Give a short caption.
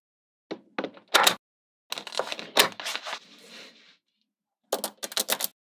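Small magnetic balls clicking and snapping together in quick clusters of sharp clicks. The clusters are separated by stretches of complete silence.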